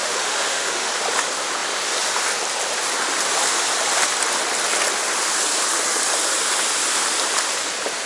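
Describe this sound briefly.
Mountain stream rushing steadily over rocks.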